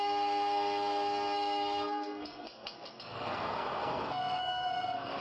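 Diesel locomotive horn sounding one long chord-like blast of about two and a half seconds: the Semboyan 35 signal, which tells that the train is ready to depart. After a cut, a rushing rumble of a train runs on, and a shorter horn blast of under a second sounds through it.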